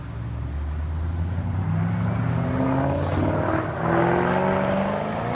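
Ford Mustang engine accelerating hard, its pitch climbing steadily over several seconds, with a louder surge about three and a half seconds in.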